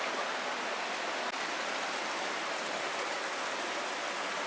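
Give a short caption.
Shallow canyon stream running over rocks.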